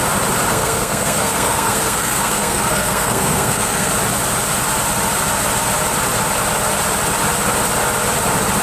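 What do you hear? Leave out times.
Engine-driven corn sheller running steadily while shelling corn cobs: a constant mechanical drone with a steady high whine over it.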